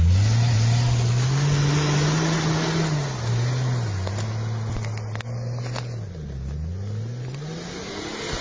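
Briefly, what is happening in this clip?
A 4x4 SUV's engine revving hard as it drives through deep mud, its revs rising and falling again and again with several quick dips.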